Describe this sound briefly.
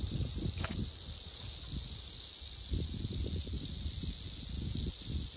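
Timber rattlesnake buzzing its tail rattle: a steady, high, hiss-like buzz that runs on without a break.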